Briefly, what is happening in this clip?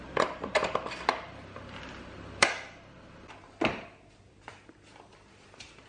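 Irregular sharp metal clicks and clinks from hand tools working on a dirt bike's rear axle and chain adjuster.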